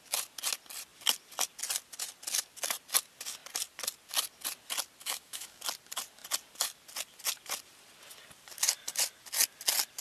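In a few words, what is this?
scraping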